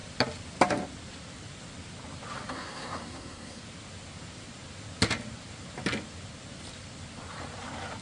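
Sharp knocks in two pairs, about five seconds apart, with soft scraping between. Near the end a bamboo pole slides and scrapes across dry dirt as it is pulled from a pile.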